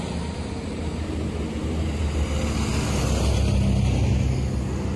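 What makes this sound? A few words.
diesel train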